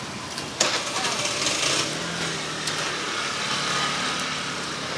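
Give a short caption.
Meat skewers sizzling on a flaming charcoal grill while metal tongs clack against the grate and skewers.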